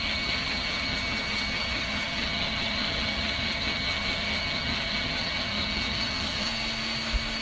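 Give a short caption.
A motor-driven household appliance whirring loudly and steadily.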